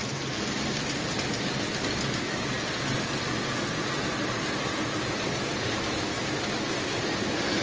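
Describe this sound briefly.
Märklin H0 model train running on metal track: a V 216 diesel locomotive and passenger coaches giving a steady rolling rattle of small wheels on the rails.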